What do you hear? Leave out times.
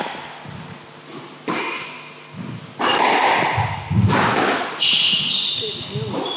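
Squash rally: the ball is struck by rackets and smacks off the court walls in a string of sharp, irregular hits, each with a short echo. Shoes squeak on the wooden floor in between the hits.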